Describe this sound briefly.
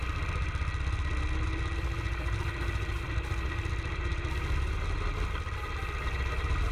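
Go-kart engine running loud and steady at speed, heard close up from the kart itself, with wind and tyre noise over it.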